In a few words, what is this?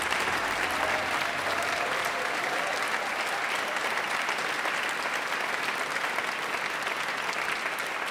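audience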